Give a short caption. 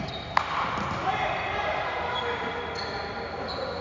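Indoor volleyball play in a large, echoing gym: players' voices calling and chatting, with scattered sharp thuds of the ball being struck and hitting the hardwood floor.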